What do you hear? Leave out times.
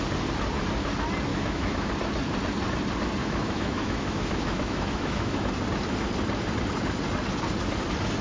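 An engine running steadily, holding the same speed throughout, with a constant rushing noise over it.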